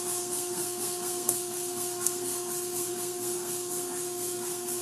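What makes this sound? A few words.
car wash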